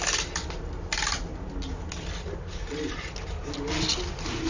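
Stiff paper rustling and scraping as long fringed strips of green paper are handled and rubbed against each other. There are two louder crinkling bursts in the first second and a half, then lighter rustling.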